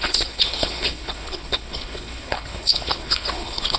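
Close-miked chewing of a mouthful of crisp stir-fried velvet antler mushrooms, with irregular wet crunches and clicks.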